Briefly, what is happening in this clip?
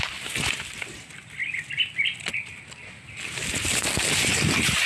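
Leaves, fern fronds and twigs rustling and crackling as someone pushes through dense undergrowth, with sharp snaps and footfalls.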